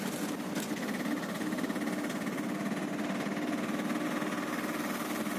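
Engine of the vehicle carrying the camera running steadily, heard from inside as a continuous drone with a fast, even rattle.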